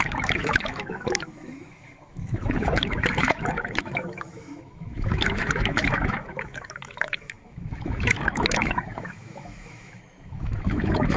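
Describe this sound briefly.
Scuba regulator breathing recorded underwater.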